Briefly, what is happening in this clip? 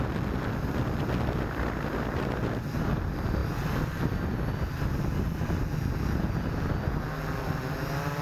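S650 hexacopter's motors and propellers droning steadily, heard from a camera on the airframe, with wind rushing over the microphone.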